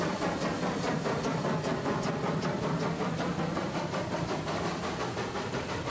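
Class 70 steam tank locomotive working past with its train: a quick, even beat of exhaust chuffs over a steady hiss of steam blowing from around the cylinders.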